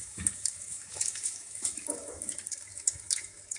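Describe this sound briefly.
Pet drinking fountain running: thin streams of water pour from the spouts on its central column and splash steadily into the water in the bowl.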